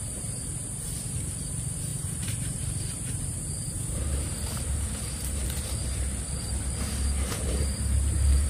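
Insects, crickets by the sound of it, chirring in one steady high-pitched drone, with a low rumble coming up about halfway through.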